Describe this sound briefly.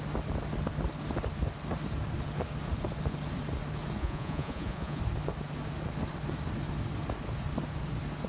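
Motorboat engine running steadily at towing speed, a constant low drone, with wind buffeting the microphone and the wake churning behind the stern.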